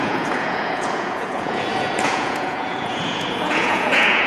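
Tennis ball being struck and bouncing during a rally on an indoor hard court: a few faint knocks over the steady noise of a large hall.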